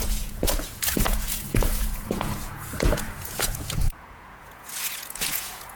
Sound effects > Human sounds and actions
walking slow stereo heels
Walking slowly on heels in the forest in stereo
slow, forest, stereo, heels, walk, walking